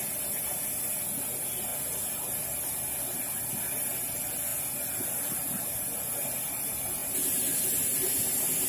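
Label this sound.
deep frying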